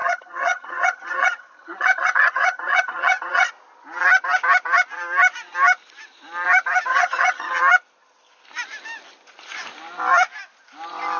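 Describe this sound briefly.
Flocks of geese honking overhead.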